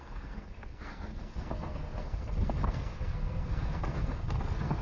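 Downhill mountain bike rattling over loose rock and dry dirt at speed: tyres crunching and the bike clattering, with a constant low rush of wind on the action camera's microphone. It grows louder over the first couple of seconds.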